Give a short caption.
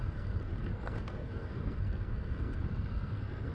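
Wind buffeting the microphone: a steady low rumble without any clear pitch.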